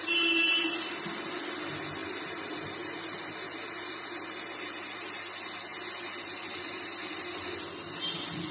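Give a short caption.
Hot air rework gun blowing steadily with a constant hiss, heating a replacement audio IC so that its solder melts and the chip settles onto the phone's motherboard.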